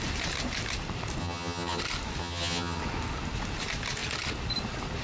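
Camera shutters clicking at irregular moments, sometimes two or three in quick succession, with a couple of short high autofocus beeps.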